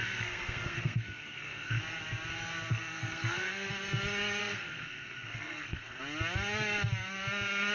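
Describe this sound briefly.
DRR 90 youth race quad's small engine running hard, its pitch climbing and dropping over and over as the throttle is worked and gears change.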